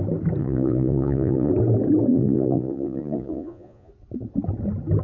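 Muffled underwater gurgling and rumbling, as picked up by an underwater camera. It drops away briefly about four seconds in, then starts again.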